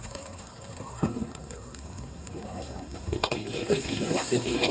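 Egg and chopped vegetables sizzling in oil in a wok, with a single sharp knock of the steel ladle on the pan just over a second in. From about three and a half seconds in the ladle stirs fast, scraping and clattering against the wok over a louder sizzle.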